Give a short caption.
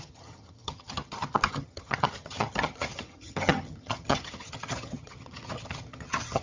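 Crinkling and tearing sounds of something being handled by hand. Scattered sharp strokes come first.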